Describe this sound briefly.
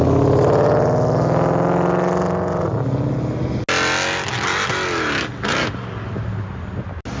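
Orange Ford Mustang accelerating away hard, its engine note rising and falling as it revs.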